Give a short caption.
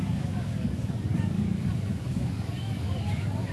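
Several motor scooters and small motorbikes running at low speed close by, a steady engine drone, with people's voices calling and talking over it.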